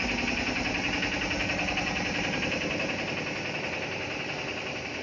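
Engine-driven diesel fuel transfer pump running steadily, pumping fuel into the barge's tank, with a fast, even pulse that slowly grows fainter.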